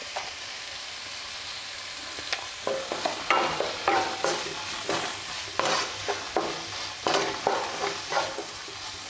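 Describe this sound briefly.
Sliced onions and bell peppers sizzling in a nonstick kadai.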